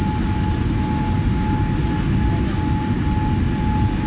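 Cabin noise inside a Boeing 787 climbing after takeoff: a steady low rumble of the engines and airflow, with a faint steady whine.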